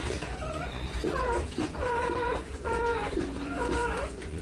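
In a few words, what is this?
puppy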